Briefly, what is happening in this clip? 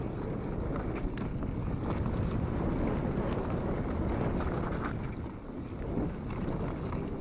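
Mountain bike riding fast down a dirt forest trail: tyres rolling over leaves and dirt with steady wind noise on the microphone.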